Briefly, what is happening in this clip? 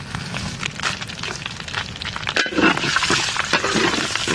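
Whole cumin seeds, dried red chillies and bay leaves crackling and sizzling in hot oil in a karahi, stirred with a metal spatula. This is the tempering (phoron) for dal.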